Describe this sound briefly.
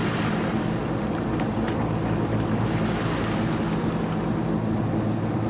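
Steady low motor drone with the wash of sea water over it.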